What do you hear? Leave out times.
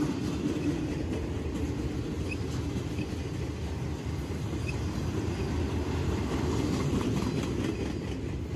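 Freight train of loaded flatcars rolling past at close range: a steady rumble of steel wheels on the rails, swelling and easing a little, with faint clicks at regular intervals.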